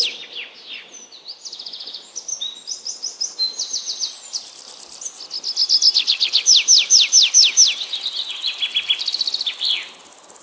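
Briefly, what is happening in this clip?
Songbirds singing in repeated bouts of fast trilled phrases.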